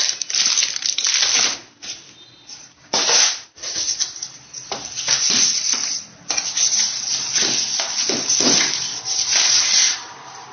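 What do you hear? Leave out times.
Plastic packaging bags crinkling and rustling as they are handled, in irregular bursts with short pauses.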